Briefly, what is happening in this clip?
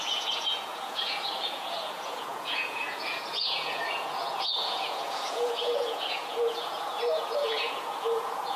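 Several birds chirping and singing in a spring morning chorus.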